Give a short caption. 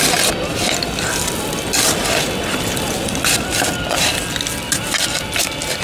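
Hands scraping and pulling through loose dump soil, with irregular sharp clinks of broken glass and pottery knocking together.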